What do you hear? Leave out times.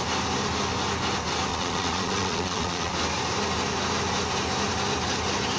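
A van's rear tire spinning in a long, sustained burnout, with the engine held at high revs. The mix of engine and tire noise is loud and steady.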